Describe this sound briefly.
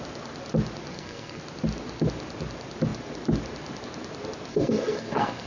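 Ink pad being dabbed onto a rubber stamp on a stamping tool's clear plastic door: a series of short knocks at uneven spacing, about eight in all.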